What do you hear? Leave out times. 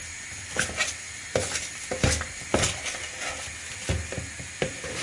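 Putty knife working filler on a wall.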